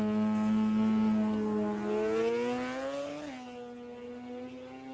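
Two-rotor Mazda 13B rotary race engine of a drag-racing RX7 FD at high revs. It holds a steady pitch, then climbs as the car accelerates away down the strip, drops sharply once about three and a half seconds in at a gear change, and climbs again while fading into the distance.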